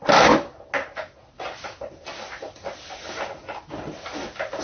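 Hard plastic toy pieces being handled: one sharp clack about a third of a second in, a couple of lighter clicks just after, then softer rattling and rustling.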